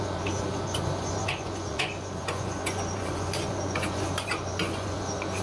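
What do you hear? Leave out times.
Steel spatulas chopping and scraping ice cream mix on a frozen steel cold plate for rolled ice cream: rapid, irregular clacks and scrapes of metal on metal.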